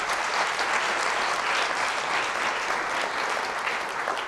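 Audience applauding steadily, a dense mass of many hands clapping.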